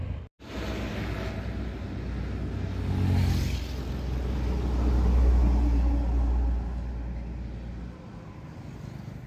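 A heavy box truck passing close by: low diesel rumble and tyre hiss swell to a peak in the middle and then fade into steadier road traffic.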